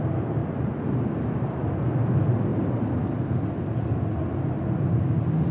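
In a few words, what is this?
jet airliner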